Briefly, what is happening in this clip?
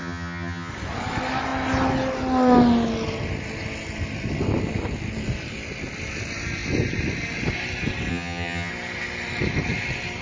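Large electric RC aerobatic plane, an Extreme Flight Extra 300 with an XPWR brushless motor swinging a 22x10 propeller, flying overhead.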